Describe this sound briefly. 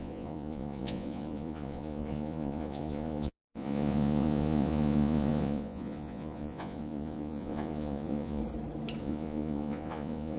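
Thick jarred pasta sauce sliding and plopping out of the jar onto meatballs in a frying pan, over a steady low hum.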